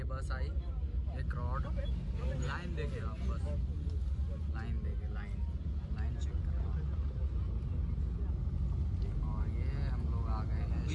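Steady low engine rumble of a minibus heard from inside as it drives along, with passengers talking over it.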